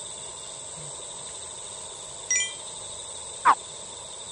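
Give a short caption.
Crickets chirring steadily at a high pitch.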